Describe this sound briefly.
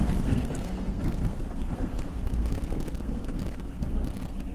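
Nissan Titan pickup creeping through shallow flowing water and rocks, heard from inside the cab: a steady low engine hum under the wash of tires moving through water and gravel.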